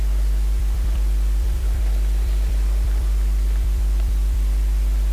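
Steady low electrical hum with a few fainter steady tones above it, unchanged throughout, and a single faint click near the end.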